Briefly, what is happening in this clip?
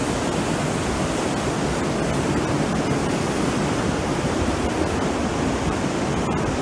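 Surf from a rough, choppy sea breaking and washing onto a beach: a continuous, even rush of water with no single crash standing out.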